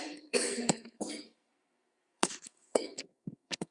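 A woman coughing: one loud cough right at the start, then a few shorter coughs and throat-clearing sounds over the next few seconds.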